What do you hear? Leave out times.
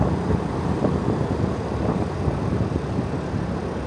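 A motorbike's engine runs steadily under way in road traffic.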